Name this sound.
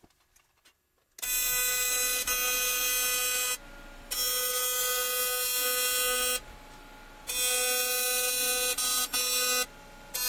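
TIG welder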